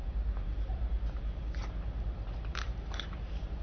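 Low, unsteady rumble of wind buffeting the phone's microphone, with a few light clicks of footsteps on paving.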